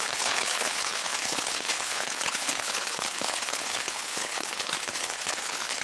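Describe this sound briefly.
Rain falling on a tent's fabric, heard from inside.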